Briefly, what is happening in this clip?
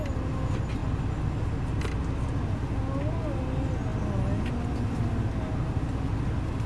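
Inside a moving MCI D4000 coach bus: steady low engine drone and road noise.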